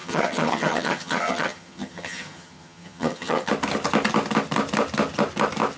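Plastic spoon stirring thick fluffy slime in a plastic tub: rapid, even strokes of clicking and squelching as the activator is worked into the glue and shaving-cream mix, pausing briefly about one and a half seconds in. The slime is not yet activated and still wet and sticky.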